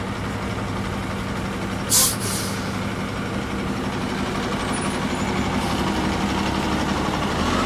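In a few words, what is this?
bus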